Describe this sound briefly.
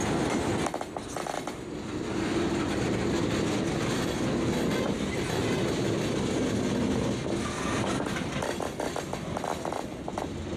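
Diesel locomotives running and rolling slowly past close by, with wheels clacking over the rail joints.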